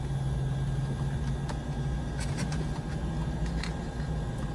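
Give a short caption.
Car engine idling, heard from inside the cabin as a steady low hum.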